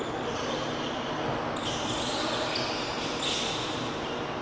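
Basketball game sounds in a gym: a ball bouncing and sneakers squeaking on the hardwood court, with the hall's echo.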